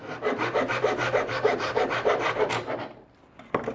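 Handsaw cutting a thin strip of wooden canoe rib stock to length: quick back-and-forth strokes for about three seconds, then it stops, followed by a few light knocks of wood on the bench.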